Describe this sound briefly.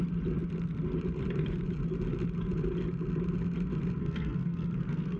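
Steady wind and road rumble on a bike-mounted GoPro while riding a road bike.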